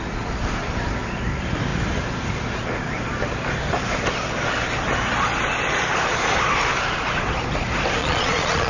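1/8-scale electric off-road RC buggies running on a dirt track: a steady motor and tyre running noise with a few faint knocks.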